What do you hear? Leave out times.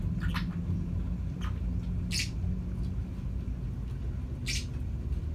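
Small pet parrots giving short, sharp, high chirps, about a dozen scattered irregularly, over a low steady hum.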